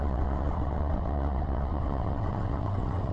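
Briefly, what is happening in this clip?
Off-road vehicle engine running steadily while driving on a gravel road: a loud, even low hum with road and wind noise over it.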